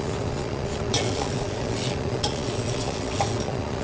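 Wooden spoon pushing and scraping granulated sugar, just beginning to melt, around a stainless steel saucepan: a few faint scrapes and light taps over a steady low hum.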